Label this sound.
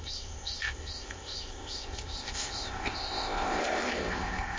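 spoon on tin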